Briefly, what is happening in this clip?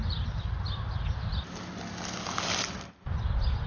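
Outdoor camera-mic sound in dry scrubland: a steady low rumble of wind on the microphone, with birds chirping throughout and giving short repeated calls.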